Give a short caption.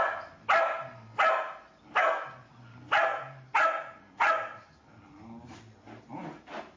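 Shetland sheepdog barking at its own reflection in a mirror.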